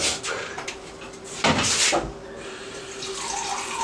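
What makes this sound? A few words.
water tap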